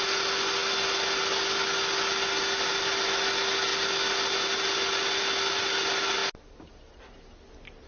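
A small electric motor runs steadily with a loud rush of air for about six seconds, switched on and off abruptly, clearing dust from a TV circuit board.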